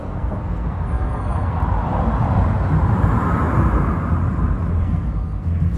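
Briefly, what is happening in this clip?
A road vehicle passing by.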